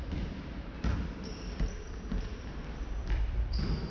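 A basketball bouncing on a hardwood gym floor in a large sports hall, a few separate thuds, with short high squeaks from sneakers on the court around the middle and near the end.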